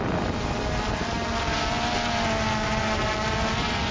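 Steady whine of a camera drone's propellers, with wind noise.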